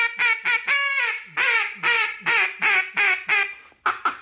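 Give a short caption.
Duck call blown in a competition-style routine of quacks. It opens with a fast string of quacks.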